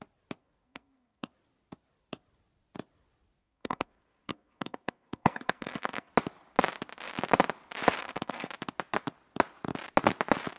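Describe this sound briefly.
Fireworks.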